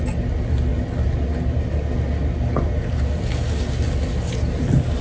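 Steady low hum with light handling noises of a sauce bottle being poured and wiped with a napkin: a few faint clicks, one sharper click partway through and a soft knock near the end.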